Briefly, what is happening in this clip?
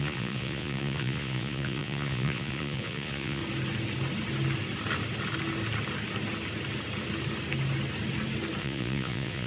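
Pork bone and vegetable soup boiling in a stock pot: steady bubbling, with a faint low hum underneath.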